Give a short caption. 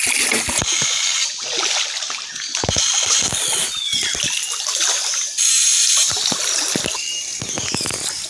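Shallow creek water sloshing and splashing as people wade through it and grab at fish, with scattered sharp clicks and knocks.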